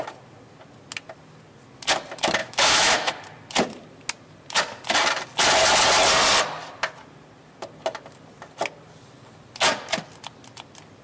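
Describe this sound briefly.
Metal tool work under a car: many sharp clicks and knocks, broken by four bursts of a power tool running.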